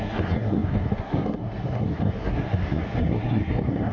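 Waterpark ambience: wind buffeting the camera's microphone in a steady rumble, with distant voices of people around the pool.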